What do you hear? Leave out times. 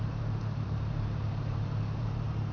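Idling truck engine, a steady low hum, with road traffic passing.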